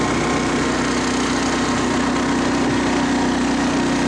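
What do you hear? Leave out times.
Small petrol engine of a forestry monorail carrier running steadily under load as it hauls the cart up the rail on a slope, an even drone.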